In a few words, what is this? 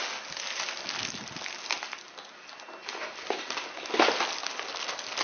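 plastic packaging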